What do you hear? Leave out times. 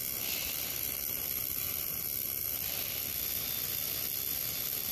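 Steady hissing buzz of a wire-fed MIG weld on a 36-inch 316L stainless steel pipe, run with the RMD short-circuit process, continuous without a break.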